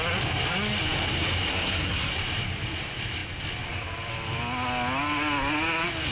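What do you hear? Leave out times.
Suzuki RM125 single-cylinder two-stroke motocross engine at full ride, its pitch swinging rapidly up and down as the throttle is worked and gears are changed.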